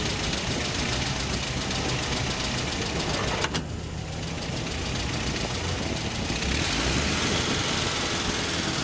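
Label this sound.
motorcycle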